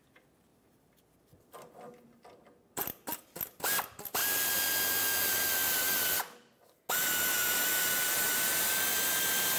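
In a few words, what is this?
air ratchet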